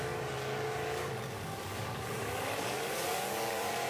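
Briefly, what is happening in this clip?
Engines of several full-size demolition derby cars revving up and dropping back over and over, overlapping one another as the cars ram each other.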